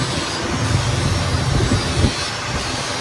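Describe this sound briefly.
Steady rushing roar of air being blown into a coal forge fire by an electric blower, with a constant low motor hum beneath it.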